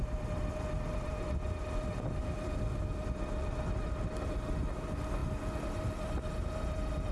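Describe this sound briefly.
48V 1000W mid-drive e-bike motor whining steadily at full power, its pitch creeping slightly higher as the bike accelerates toward about 60 km/h. Heavy wind rumble on the microphone from the speed runs underneath.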